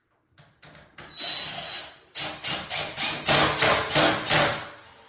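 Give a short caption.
Cordless drill run in short bursts at the metal dryer vent duct connection.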